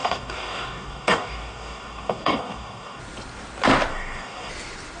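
Hand cutters snipping notches in a plastic wiring-box housing to make an opening for a wire harness: a few sharp snaps about a second apart, the loudest about three and a half seconds in.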